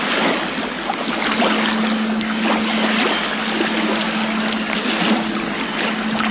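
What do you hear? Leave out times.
A steady hiss-like background sound with many small clicks scattered through it and a faint steady low hum.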